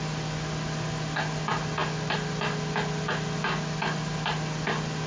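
A run of light ticks, about three a second for a few seconds, over a steady low hum.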